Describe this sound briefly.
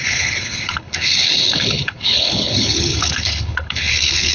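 Adventure Force RC stunt car driving on a trampoline mat: its electric motors whir in bursts, and its rubber tyres scrape and click against the mat.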